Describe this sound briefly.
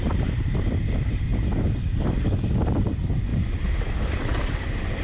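Mountain bike riding heard on the camera's own microphone: loud wind buffeting and rumbling rattle.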